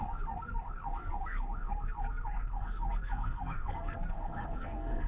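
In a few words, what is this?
ambulance siren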